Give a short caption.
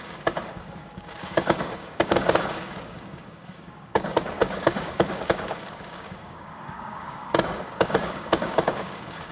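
A fireworks display.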